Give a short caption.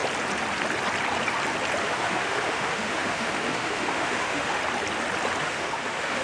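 Steady rush of flowing water, even and unbroken.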